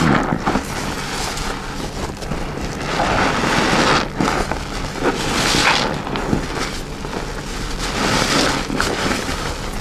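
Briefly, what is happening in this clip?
A large car wash sponge soaked with detergent being squeezed over and over.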